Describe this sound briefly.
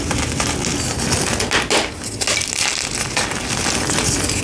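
Hands crushing and snapping blocks of dyed soft gym chalk (Jenny's Choice Soft): an irregular run of crunches and sharp snaps as the blocks break and crumble.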